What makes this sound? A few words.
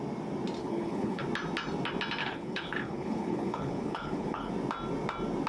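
hammer on anvil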